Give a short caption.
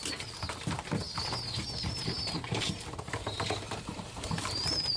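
A loft full of homing pigeons.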